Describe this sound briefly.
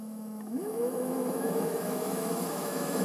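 Sped-up sound of a car engine with road noise: the engine idles with a steady hum.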